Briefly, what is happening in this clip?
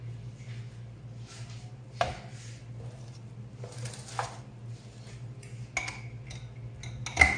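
Metal parts of a 1Zpresso K-Plus aluminium hand coffee grinder being handled: a handful of separate clicks and knocks as the catch cup goes onto its magnetic mount and the grinder is set on and lifted from a plastic tray.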